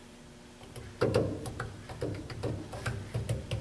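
Light metal clicks and knocks, several a second and irregular, starting about a second in: an aluminium cylinder head being pressed and rocked on the steel fixture of a head-resurfacing machine while it is checked for rocking.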